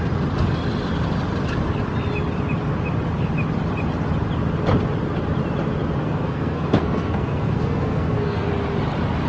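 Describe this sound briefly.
Steady low rumble of a motor vehicle's engine running.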